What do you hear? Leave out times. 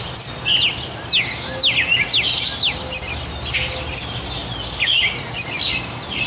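Small birds chirping and twittering in repeated flurries of short, quick calls, over a faint steady low hum.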